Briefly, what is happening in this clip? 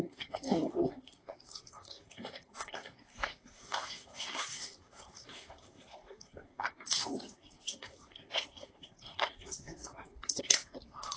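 Close-miked eating sounds: wet chewing, lip smacks and sharp mouth clicks while biting into curried chicken and rice eaten by hand. The clicks come irregularly throughout.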